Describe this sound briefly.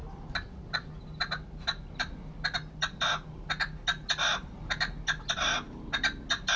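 Young male red-legged partridge in a decoy cage calling.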